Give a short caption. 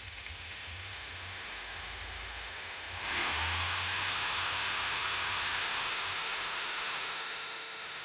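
An electric drill with an oversized bit grinds off the head of a metal rivet holding a wiper-motor gear to its cam.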